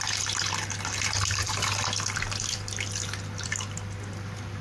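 Tamarind water poured from a vessel into a pan of curry, splashing for nearly three seconds and then thinning to a few drips.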